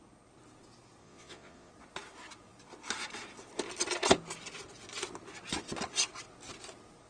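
Hand-handling noises of an unboxing: irregular rustles, scrapes and sharp clicks of the prop and its box packaging being moved. They start about one and a half seconds in, are busiest in the middle with the loudest click about four seconds in, and die away near the end.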